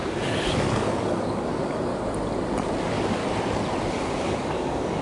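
Steady rush of a small stream's flowing water, with one light click near the middle.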